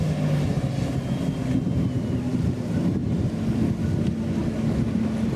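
Jet ski engines running, a steady motor drone whose pitch shifts a little, with wind on the microphone.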